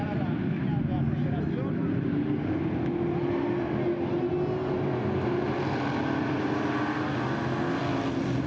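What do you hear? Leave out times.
A pack of V8 dirt-track stock cars racing, their engines running loud and continuous, the pitch rising and falling as they throttle through the turns and past.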